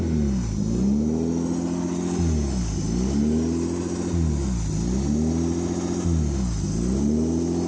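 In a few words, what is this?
car engine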